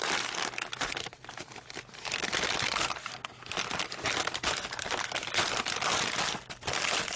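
Paper takeout food bags being opened by hand, crinkling and rustling in irregular bursts, loudest in the second half.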